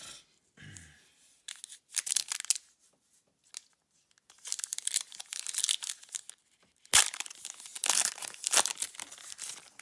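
Foil wrapper of a Donruss Optic basketball card pack being torn open and crinkled by hand, in irregular bursts of crinkling with one sharp crack about seven seconds in.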